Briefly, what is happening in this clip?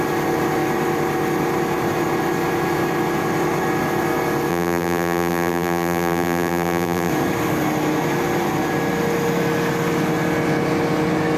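Mobile crane's engine running steadily, with several steady whining tones over the engine noise.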